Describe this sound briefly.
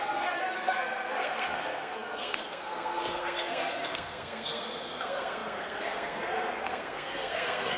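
Echoing indoor basketball game sound: a steady hubbub of voices in a large gym, with a basketball bouncing on the hardwood court and scattered short, sharp knocks.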